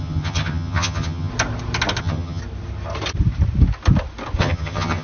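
Scattered sharp clicks and knocks of hand tools and a wire terminal being handled while a ground wire is fastened to a bolt, then several low thumps in the second half.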